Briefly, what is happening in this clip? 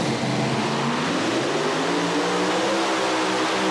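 Mini Unlimited pulling tractor's supercharged engine at full throttle under load, dragging the pulling sled.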